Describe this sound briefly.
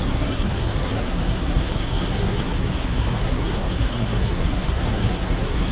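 Small stream of water trickling and splashing steadily down over stacked rocks.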